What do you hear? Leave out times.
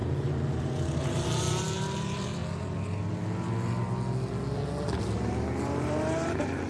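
Super GT race cars running past at speed, several engines overlapping over a steady low rumble.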